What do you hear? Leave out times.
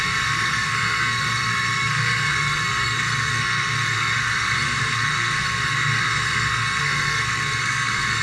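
Electric motor of an underwater scooter (diver propulsion vehicle) running steadily underwater, a constant whine over a low hum.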